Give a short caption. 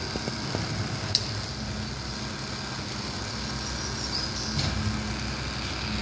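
Battery-powered toy bubble machine's small motor running with a steady low hum.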